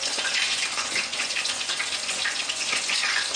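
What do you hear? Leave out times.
Breaded smelt fish deep-frying in a pot of hot oil: a steady sizzle with a dense crackle of small pops.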